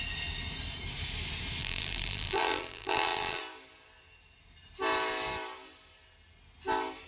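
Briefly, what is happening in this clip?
Ferromex SD70ACe diesel-electric locomotive leading a freight train, with a steady diesel rumble and rolling, squealing wheels.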